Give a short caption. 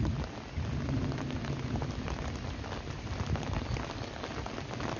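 Steady rain falling on trees and grass, an even hiss with many separate drop hits.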